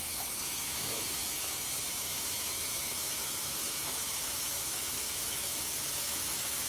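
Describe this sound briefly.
Tap water running steadily from a bathroom faucet into a sink full of suds, splashing over a soapy sponge held and squeezed in the stream. The sound is a constant, even hiss of water.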